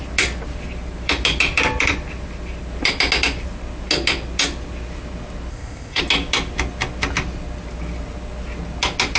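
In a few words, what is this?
rotary switch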